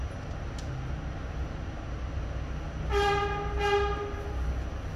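New York City subway train running with a steady low rumble; about two and a half seconds in, a train horn sounds two short blasts back to back.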